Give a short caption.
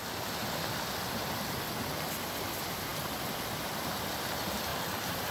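Footsteps crunching in deep snow, irregular and soft.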